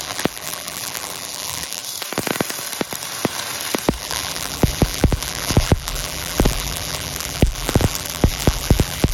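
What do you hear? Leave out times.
Stick-welding arc from a cellulose-coated pipeline electrode burning on steel pipe.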